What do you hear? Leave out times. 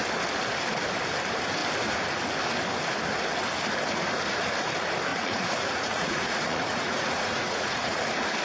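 Shallow stream babbling over a riffle: a steady, even rush of flowing water.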